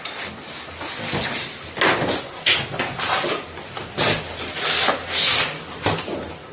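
Door of a new Voltas Beko DT88 dishwasher being unlatched and pulled open: a sharp latch click about a third of the way in, then more knocks and scraping rushes as the door swings down.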